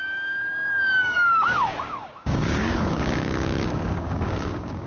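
An emergency-vehicle siren wails on one high held tone, then switches to rapid yelps. About two and a half seconds in it cuts off suddenly to loud wind rush over a Harley-Davidson V-twin engine running at speed.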